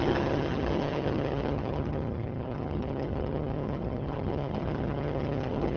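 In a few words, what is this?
rain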